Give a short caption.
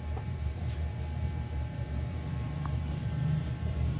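Juki industrial sewing machine running with a steady low hum and a few thin whining tones.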